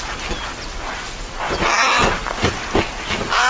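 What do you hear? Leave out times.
Animal calls over a faint steady outdoor background.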